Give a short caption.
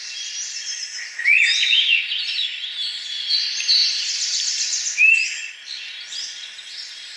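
Songbirds singing.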